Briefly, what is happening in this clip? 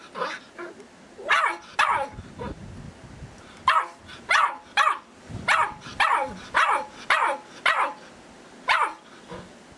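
Eight-week-old Irish Terrier puppy barking over and over: quick runs of short, high yaps with short pauses between the runs, and now and then a longer, drawn-out yelp.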